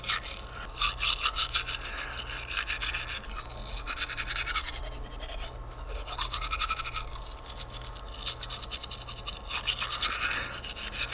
Sound effects > Objects / House appliances
HMNMisc-Blue Snowball Microphone Manual Toothbrush, Brushing Teeth Nicholas Judy TDC
A manual toothbrush brushing someone's teeth.